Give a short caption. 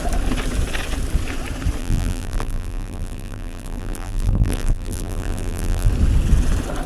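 Wind buffeting the action camera's microphone over the rumble of mountain bike tyres on a dirt trail during a descent, with a few sharp knocks from the bike over bumps.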